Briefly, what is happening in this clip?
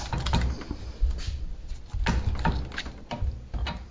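A metal punch clicking and scraping inside the eye of a steel sledgehammer head held in a vise, clearing out the last wood of the old handle.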